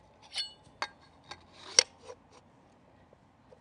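Metal post-driver adapters clinking and knocking together as one adapter is pulled out of the set and swapped: about six sharp metallic clinks, some ringing briefly, the loudest about one and a half seconds in.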